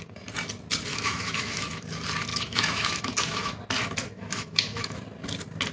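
A hand kneading raw shell-on prawns coated in salt and turmeric on a ceramic plate: wet squishing and rubbing with irregular light clicks of the prawns against the plate.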